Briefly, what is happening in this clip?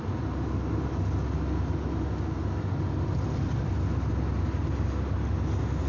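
Car cabin noise while driving at road speed: a steady engine hum and tyre and road rumble.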